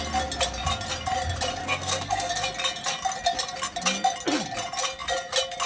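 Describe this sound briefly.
Large metal cowbells (chocalhos) hung at the waist of a walking masked figure, clanking and ringing steadily as they swing with each stride.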